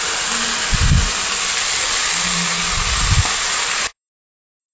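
Onion-tomato masala sizzling steadily in a steel kadhai as chopped raw jackfruit is tipped in, with a few dull low thumps. The sound cuts off suddenly near the end.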